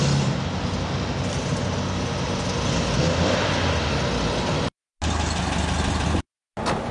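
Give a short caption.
Classic Jaguar Mark 2 saloon's straight-six engine running at low speed.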